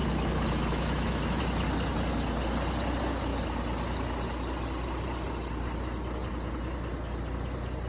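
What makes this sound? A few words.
truck engine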